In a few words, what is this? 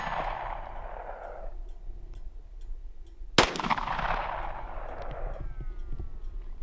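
pistol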